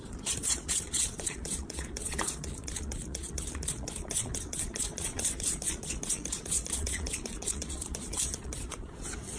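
A faint, rapid run of small dry clicks, several a second, over a low hum, thinning out near the end.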